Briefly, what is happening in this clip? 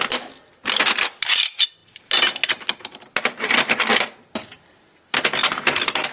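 Steel sockets and a ratchet handle clinking and scraping against one another and the metal tin as they are picked up and set back into a vintage socket set. The sound comes in irregular bursts of clinks separated by short pauses.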